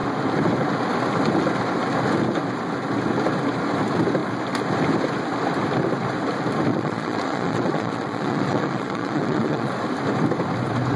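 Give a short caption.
Heavy monsoon rain pounding on a car's roof and windshield, heard from inside the car: a loud, dense, steady rush that keeps swelling and easing.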